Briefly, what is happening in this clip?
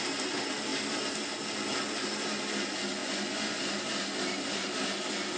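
Electric mixer grinder running steadily, its steel jar grinding onions and tomatoes with a little water into a wet paste.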